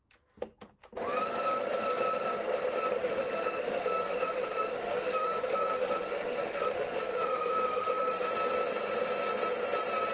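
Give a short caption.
Breville Barista Pro's built-in conical burr grinder grinding an espresso dose into the portafilter.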